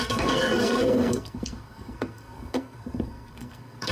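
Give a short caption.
A long steel ladle stirring potato chunks in watery curry in an aluminium pot: swishing and scraping in several spells.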